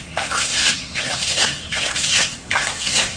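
A hand splashing and sloshing in shallow muddy pond water, a run of irregular short splashes a few times a second, as it gropes through the mud for small fish.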